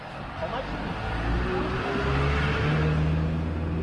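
A motor vehicle's engine running close by on the road, over a rush of traffic noise. It grows louder toward the middle and its hum steps up in pitch.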